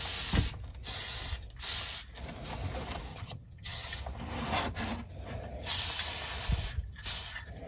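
Aerosol spray paint can spraying in a run of short hissing bursts, stopping and starting, the longest lasting about a second just after the six-second mark.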